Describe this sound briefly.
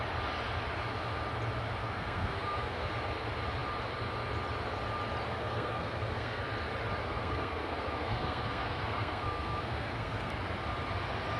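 Jet airliner engines running steadily: a broad, even rumble with a thin steady whine held over it, neither rising nor fading.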